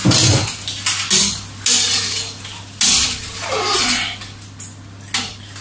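A large hooked fish thrashing at the water surface as it is pulled into a landing net, making a series of irregular sharp splashes.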